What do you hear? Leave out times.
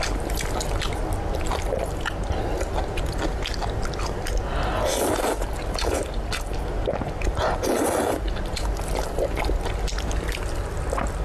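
Close-miked eating of saucy glass noodles.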